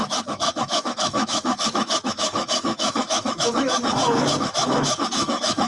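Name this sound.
salt grating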